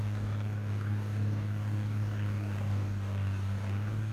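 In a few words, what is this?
snowcat engine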